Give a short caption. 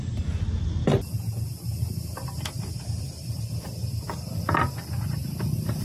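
Angle grinder with a flap disc grinding the steel blade of a knife.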